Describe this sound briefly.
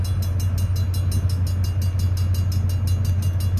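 Approaching freight train's diesel locomotive, its engine a steady low drone that grows slowly louder as it nears.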